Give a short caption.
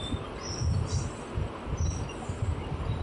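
Marker strokes on a whiteboard while a cube is drawn: soft dull knocks, with a few faint, short high chirps.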